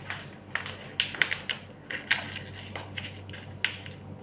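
Scattered light taps and clicks of small things being handled and set down in a kitchen, over a steady low hum.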